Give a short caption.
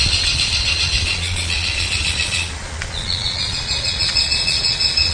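Insects trilling in high-pitched pulsing choruses.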